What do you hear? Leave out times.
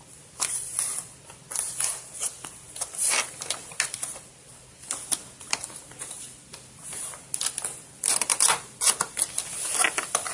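Cardboard keyboard box being opened by hand, its inner tray slid out of the sleeve: rustling and scraping with irregular sharp taps and clicks.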